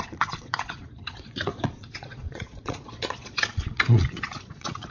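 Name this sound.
dog drinking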